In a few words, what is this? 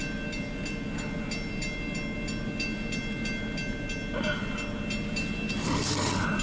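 engine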